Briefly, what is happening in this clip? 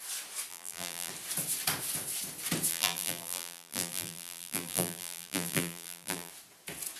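Block pasting brush spreading paste over a length of wallpaper on a wooden pasting table: repeated short brushing strokes and rubs.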